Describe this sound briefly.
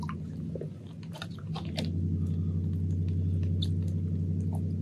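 A drink container being picked up and opened.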